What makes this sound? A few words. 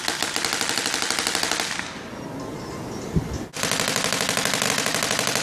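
machine gun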